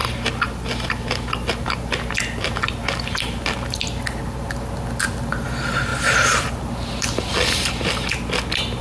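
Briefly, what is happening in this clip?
Close-up chewing of Peanut Butter Mega M&M's: the hard candy shell crunching between the teeth in many quick, irregular crackles.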